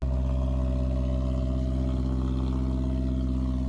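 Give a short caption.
Honda S2000 four-cylinder engine and exhaust.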